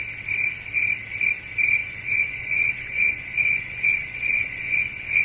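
Cricket chirping in an even rhythm, a little over two short, clear chirps a second, the insect chorus of an autumn night.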